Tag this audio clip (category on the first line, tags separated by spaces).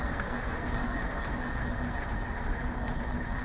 Soundscapes > Nature
raspberry-pi weather-data alice-holt-forest Dendrophone natural-soundscape modified-soundscape sound-installation artistic-intervention data-to-sound soundscape phenological-recording field-recording nature